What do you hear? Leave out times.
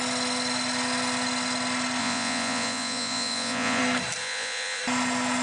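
Toolpost grinder's 400 W spindle spinning a small grinding wheel against a metal part turning in the lathe, a steady machine hum.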